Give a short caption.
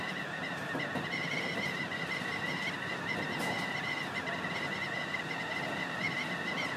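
Keihan electric commuter train running at speed, heard from inside the front car: a steady rumble of wheels on rail under a high, wavering whine from the drive.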